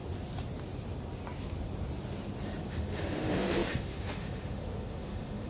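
Steel spade scraping and scooping soiled chicken-coop litter of bedding and droppings off the coop's wooden floor. About three seconds in there is a louder rustling scrape of the scoop, ending in a sharp knock of the blade.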